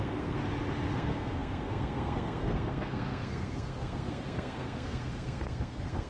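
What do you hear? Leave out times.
Wind buffeting the microphone of a moving small motorboat.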